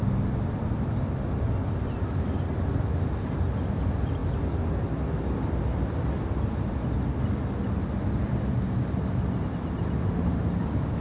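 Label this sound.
jet engine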